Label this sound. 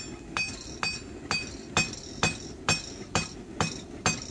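anvil hammering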